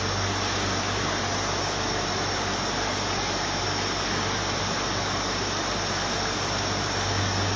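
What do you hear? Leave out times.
CMT FC2R 1000 mozzarella machine running: a steady mechanical noise with a constant high-pitched whine over a low hum.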